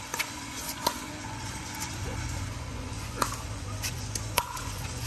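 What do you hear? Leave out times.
Pickleball paddles striking a plastic ball in a rally.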